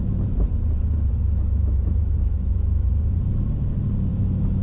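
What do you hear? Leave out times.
Boosted 408 cubic-inch LS V8 in a 1980 Ford Thunderbird running as the car drives slowly, a deep exhaust rumble whose pitch steps up and down several times.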